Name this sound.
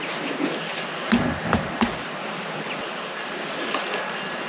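pasta machine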